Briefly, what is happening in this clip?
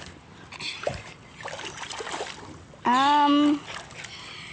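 Pool water splashing and dripping as a child climbs out onto the concrete edge.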